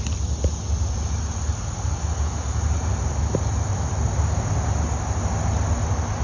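Steady, unbroken high-pitched chorus of insects such as crickets, over a low rumble.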